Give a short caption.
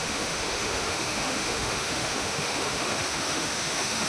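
Waterfall pouring down a rock face into a rocky stream.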